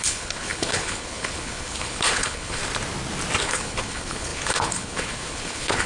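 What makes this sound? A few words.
candy making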